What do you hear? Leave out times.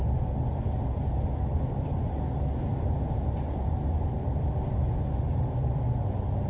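Steady low rumble of a vehicle driving at speed through a road tunnel, heard from inside the cabin: engine and tyre noise, even throughout.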